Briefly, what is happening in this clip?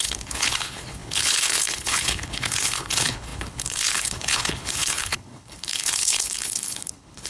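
Hands squeezing, bending and stretching slime and soft clay, making crackling, crinkling sounds.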